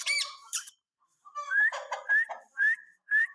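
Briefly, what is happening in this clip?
Rose-ringed (Indian ringneck) parakeet and helmeted guineafowl calling.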